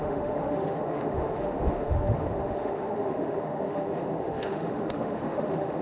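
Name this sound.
bike ride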